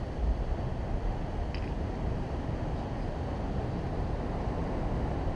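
Steady low rumble of wind and breaking sea surf, with no distinct events standing out.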